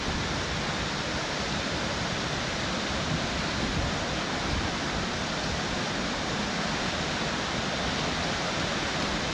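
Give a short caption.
Steady rushing noise of falling water, slowly getting louder.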